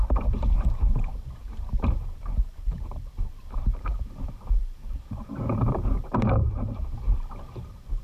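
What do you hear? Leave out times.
Sea water lapping and sloshing against the plastic hull of a Hobie Outback kayak, with wind buffeting the action camera's microphone.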